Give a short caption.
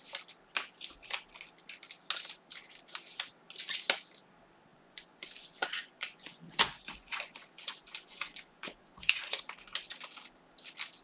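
Trading-card pack wrappers being torn and crinkled and cards being handled: a long string of short crackles and clicks.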